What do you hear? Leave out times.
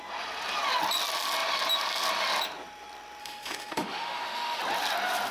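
Gimbap rolling machine running.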